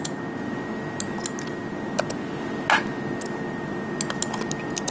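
Typing on a computer keyboard: scattered, irregular key clicks, one louder stroke about three seconds in and a quicker run of keys near the end. A faint steady hum and a thin high tone lie underneath.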